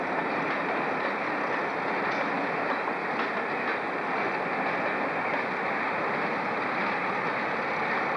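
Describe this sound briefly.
Passenger train's coaches rolling along the rails as the train pulls away, a steady, continuous rail noise.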